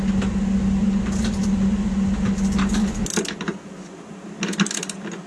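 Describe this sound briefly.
Metal clicks and taps of hand tools working on the engine-mount bolts, over a steady low mechanical hum.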